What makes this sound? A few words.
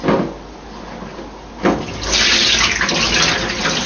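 tap water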